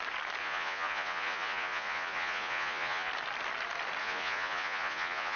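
Large audience applauding steadily, a dense even clapping.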